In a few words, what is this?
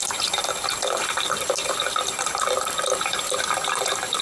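water tap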